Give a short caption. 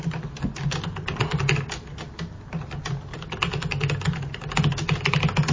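Typing on a computer keyboard: a run of faint, quick keystrokes with brief pauses, entering login details.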